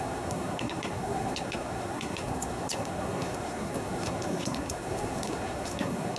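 A great tit pecking at a heart-shaped birdseed cake: faint, irregular sharp taps, some in quick clusters, over a low steady hiss.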